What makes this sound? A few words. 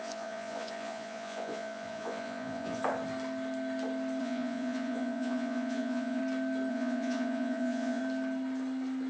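tones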